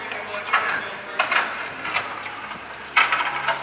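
Scattered metallic clanks and knocks, the sharpest about three seconds in, over a low steady hum.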